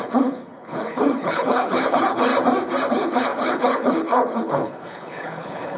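A long steel blade drawn in quick strokes, several a second, along a hardwood piano bridge, scraping and shaving the wood while the bridge is notched. The strokes ease off about four and a half seconds in.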